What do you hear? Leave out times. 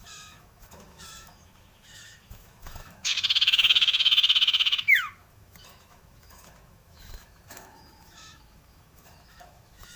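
Common iora calling.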